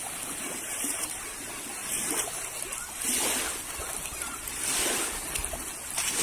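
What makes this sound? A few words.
waves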